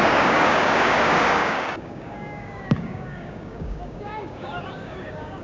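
Football stadium crowd roaring in reaction to a shot on goal, cut off abruptly about one and a half seconds in. After that comes a much quieter crowd background with faint whistles and one sharp click.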